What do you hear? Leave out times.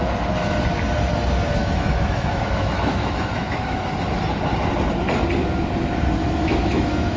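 Electric commuter trains passing on the overpass and on the tracks below: wheels clattering over the rails with a motor whine that glides down and up in pitch.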